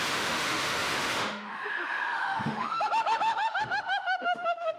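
Firecrackers on a potato going off in a dense, loud crackle that stops abruptly about one and a half seconds in. Then a man laughs in rapid, high-pitched bursts, about six a second.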